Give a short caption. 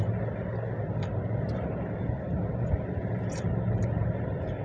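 Steady low hum throughout, with a handful of short wet clicks and smacks from hands mixing rice and curry and mouths chewing.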